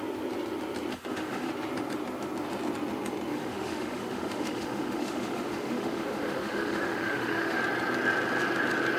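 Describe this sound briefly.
Model railway locomotives running on the layout.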